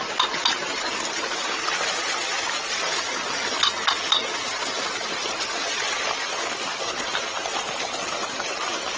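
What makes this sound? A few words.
running water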